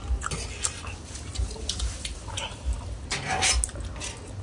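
Close-up eating sounds of people chewing bamboo-shoot curry with pork and rice: small wet smacks and clicks, with a longer slurp of the soup about three and a half seconds in.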